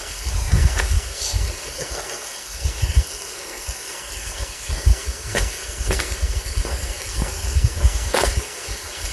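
Wind buffeting the microphone in uneven gusts, with a few faint clicks and one sharp click about seven and a half seconds in.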